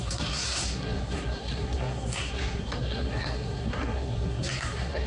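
A person chewing a mouthful of creamy pasta close to the microphone, with a few soft, scattered mouth clicks.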